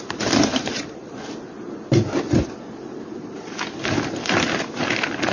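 Plastic film inner cover of a beehive crinkling as it is pried up with a hive tool and peeled back off the wooden frame top bars. Two sharp knocks come close together a little before halfway.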